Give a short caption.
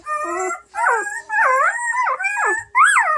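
Newborn Bernese Mountain Dog puppy crying.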